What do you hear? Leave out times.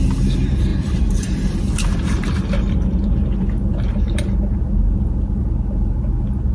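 Steady low rumble of a car idling, heard from inside the cabin, with a few soft clicks as a drink is sipped through a straw.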